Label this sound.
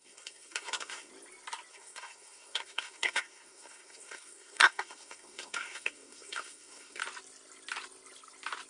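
liquid splashing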